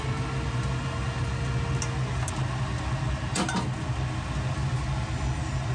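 A loud, steady low rumble, like a kitchen exhaust fan or running appliance, with a sharp clack about three and a half seconds in as a plastic spatula is set down in an emptied nonstick pan.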